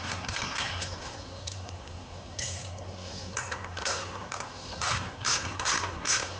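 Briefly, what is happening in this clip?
Socket ratchet clicking in short, irregular runs with sharp metal taps, as the 10 mm nuts holding a lawn mower's recoil starter are run down.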